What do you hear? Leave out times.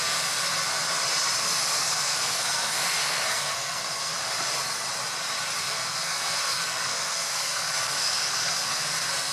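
Airbus medical helicopter's turbine engines running steadily on the ground, a constant hissing whine with no change in pitch.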